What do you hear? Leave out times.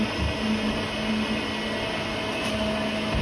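Electric centrifugal juicer running steadily, its motor giving a constant hum over a whirring noise as produce is fed through it.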